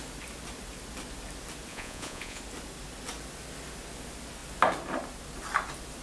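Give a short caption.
A plastic-gloved hand mixes and squishes strips of food in red chili seasoning, with the glove crinkling.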